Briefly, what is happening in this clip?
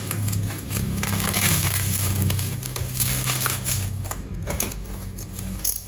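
Black plastic parcel wrapping crinkling and tearing as it is pulled and cut open by hand, in quick irregular rustles and crackles.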